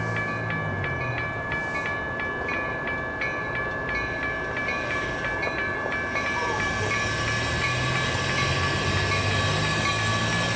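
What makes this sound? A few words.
crossing bell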